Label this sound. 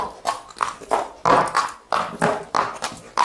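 horse hooves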